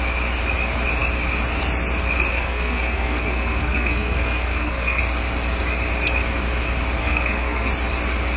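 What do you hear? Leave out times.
A steady, high chirring night chorus of frogs and insects outside the nest box, over a low electrical hum from the nest-camera microphone.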